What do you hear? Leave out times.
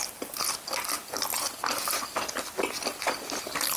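Crisp crunching bites and chewing of battered deep-fried squid rings.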